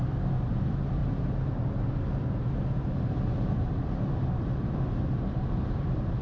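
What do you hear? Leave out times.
Inside the cabin of a Toyota Corolla 1.6 Valvematic at motorway speed: the four-cylinder petrol engine's steady drone mixed with tyre and wind noise.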